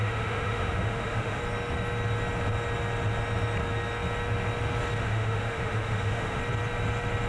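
Steady drone of a truck cruising on an expressway, heard inside the cab: engine hum with a constant tone over road noise, unchanging throughout.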